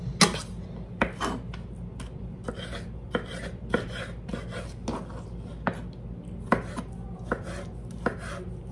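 Chef's knife chopping a poblano pepper on a wooden cutting board: irregular knocks of the blade against the board, about two a second.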